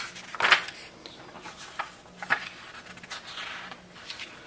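Glossy magazine pages being turned and smoothed flat by hand: a few soft paper swishes, the loudest just under a second in.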